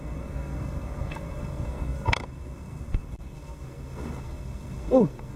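Steady low outdoor rumble with a few light clicks, one sharper click about two seconds in. A man's brief 'uh, oh' near the end.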